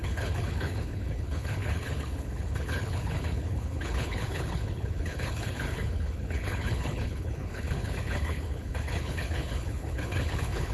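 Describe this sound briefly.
Covered hopper cars of a long freight train rolling past, their wheels making a steady rumble with regular clacks over the rail joints.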